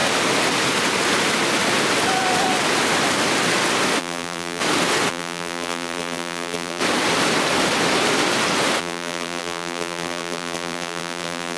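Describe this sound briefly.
Whitewater pouring over a river weir, a loud, steady rush, with the Vesdre running high on water released from the dam upstream.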